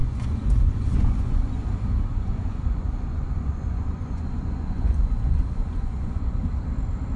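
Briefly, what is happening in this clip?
A pickup truck carrying a truck camper and towing a boat approaches on the road, its tyre and engine noise swelling gradually.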